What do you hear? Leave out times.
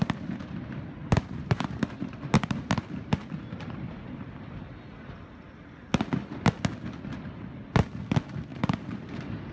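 Aerial fireworks shells bursting in irregular volleys of sharp booms, with rumbling echoes in between.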